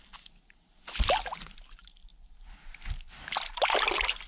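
Water splashing and sloshing in an ice-fishing hole as a hand pushes a small brook trout back down into it: one splash about a second in, then several more near the end.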